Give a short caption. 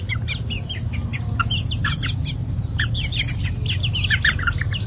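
Young chickens foraging and giving many short, high peeps in quick runs, over a steady low hum.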